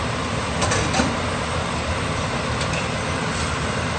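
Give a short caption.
Metal ladle and spoon scraping and clinking against a stainless-steel pan as cooked chickpeas are poured into the curry and stirred, with about a dozen sharp clinks scattered through. Under it runs a steady low rumble.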